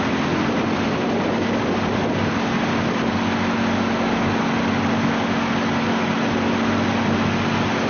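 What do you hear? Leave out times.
Boat engine running steadily under way.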